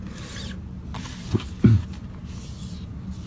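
Card digibook packaging being handled and unfolded, paper surfaces rubbing and sliding under the hands, with two short knocks about one and a half seconds in, the second the louder.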